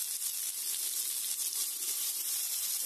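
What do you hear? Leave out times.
Tomato rings frying in hot oil in a frying pan.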